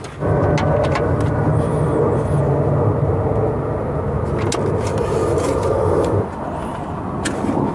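Steady rumble of a motor vehicle running nearby, starting abruptly just after the start and cutting off sharply around two-thirds of the way through, with a few light clicks of hands working on metal parts and wiring.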